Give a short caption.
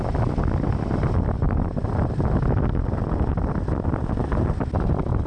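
Royal Enfield Himalayan 450's single-cylinder engine running under way while riding, its exhaust pulsing steadily, with heavy wind noise on the microphone.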